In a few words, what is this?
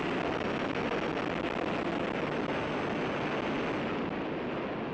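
wind noise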